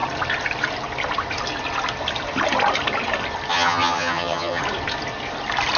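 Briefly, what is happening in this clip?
Water sloshing and splashing in a 380-litre stainless steel agitated tank, churned by the running impeller, swelling and easing in uneven surges.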